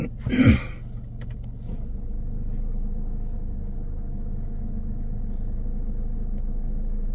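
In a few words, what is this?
car wash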